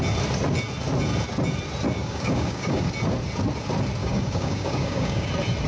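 A dhol-tasha troupe of many large barrel drums (dhols) beating together in a loud, driving rhythm of about three heavy strokes a second.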